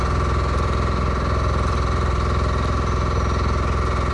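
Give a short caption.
A motor runs steadily with an even hum.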